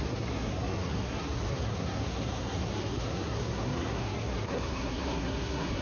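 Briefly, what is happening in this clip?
Waterfall in heavy flow: a loud, steady rush of falling water.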